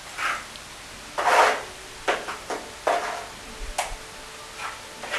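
Steel trowel scraping cement tile adhesive across a shower-tray wall in a series of short strokes, with a sharp tap of the trowel about four seconds in. The loudest stroke comes about one and a half seconds in.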